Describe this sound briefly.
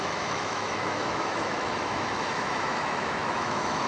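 Kenworth T680 semi truck with a box trailer pulling in at low speed, its diesel engine running steadily under tyre and road noise.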